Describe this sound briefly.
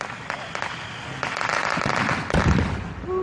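Fireworks popping and crackling.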